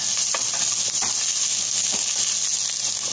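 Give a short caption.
Chopped onions sizzling in a little oil in a stainless steel pot while a wooden spoon stirs them, with irregular scrapes and taps of the spoon against the pot. The onions are being sautéed until translucent. A steady low hum runs underneath.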